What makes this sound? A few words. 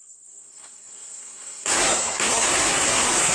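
firecrackers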